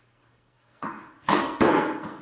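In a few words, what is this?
tennis racket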